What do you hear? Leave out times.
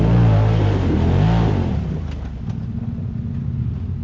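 Side-by-side UTV engines revving up and down as the machines climb a rocky creek ledge, with water splashing.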